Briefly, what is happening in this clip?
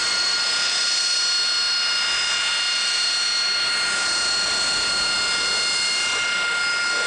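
Rolls-Royce Pegasus turbofan of a Harrier jump jet running at high power.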